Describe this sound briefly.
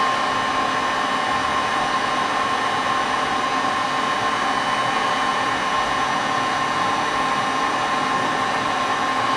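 Hot-air rework gun blowing steadily, a whirring hiss with a steady whine, heating the tablet's charging-port board to melt the solder while a new micro USB port is seated.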